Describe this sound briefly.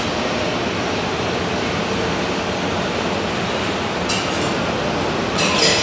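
Steady background hiss of a large kitchen room.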